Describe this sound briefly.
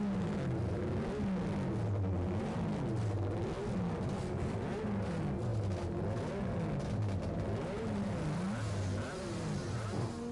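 MV Agusta four-stroke Grand Prix racing motorcycle engine revved hard in repeated throttle blips.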